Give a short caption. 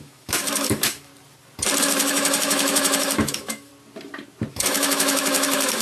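Sewing machine stitching in stop-start runs: a few short bursts.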